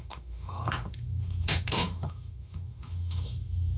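Sharp clicks of fingers working at the ring-pull of an aluminium soda can, the loudest two close together about two seconds in, over a low steady hum.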